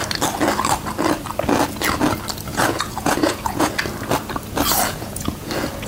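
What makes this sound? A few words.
chewing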